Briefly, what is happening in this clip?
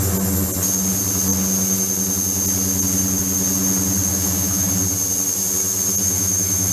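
Ultrasonic cleaning tank running.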